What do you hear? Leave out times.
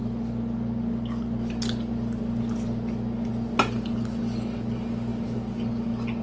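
Someone eating with a metal fork from a bowl: soft chewing and mouth clicks, with the fork tapping and scraping the dish.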